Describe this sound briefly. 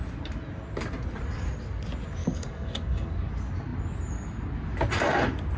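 Scattered light knocks and scuffs of someone moving through a debris-strewn hallway.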